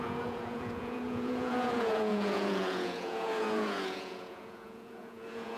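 Formula Ford single-seater racing cars running through a corner. Their engine notes rise and fall in pitch as they pass, loudest about two seconds in, then fading as the cars draw away.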